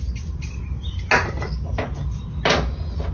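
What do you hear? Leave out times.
Scattered metallic clinks and clicks of a socket and steel nuts being worked onto the transmission crossmember bolts, over a steady low hum.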